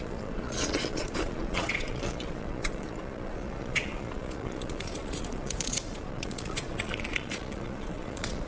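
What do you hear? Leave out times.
Close-miked chewing and biting of cooked shrimp, with irregular crunching of shell throughout.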